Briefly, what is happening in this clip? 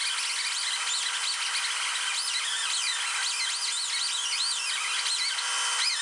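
Right-angle air die grinder with a 3M abrasive pad running against an aluminum boat propeller, scrubbing paint off around a crack. Its whine wavers up and down in pitch as the pad loads and unloads on the metal.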